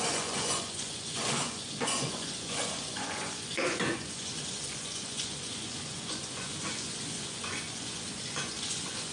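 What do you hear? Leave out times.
Salmon steak frying in oil in a cast-iron skillet.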